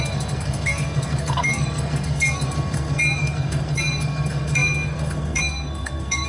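EMD SD40-2 and GP15-1 diesel locomotives rumbling slowly past at low throttle, the low rumble easing about five and a half seconds in. Over it the road-crossing warning bell rings steadily, a strike about every three-quarters of a second.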